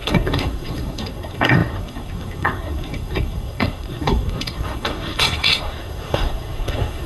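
Irregular metallic clicks and clinks of a large C-clamp being worked and taken off a Jeep Grand Cherokee's disc brake caliper after pushing the caliper piston back. Two louder clanks come close together about five and a half seconds in.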